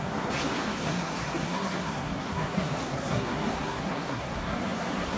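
Steady rush of a small waterfall and stream, with a sudden sharp noise about half a second in.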